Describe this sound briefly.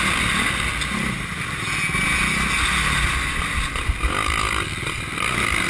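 Motocross bike engine heard from on board the bike while riding a dirt track, its revs rising and falling repeatedly as the rider works the throttle through the track's sections.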